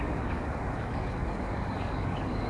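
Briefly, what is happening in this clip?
Steady low rumble of idling vehicle engines, with faint, scattered bird chirps.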